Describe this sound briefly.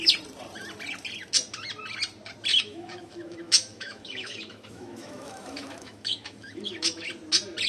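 Pet budgerigars and finches calling together.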